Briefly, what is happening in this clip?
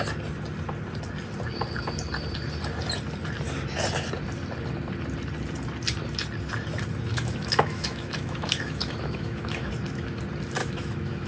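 Eating sounds from close by: a person chewing rice and fried buffalo meat eaten by hand, with many small, irregular wet clicks and smacks.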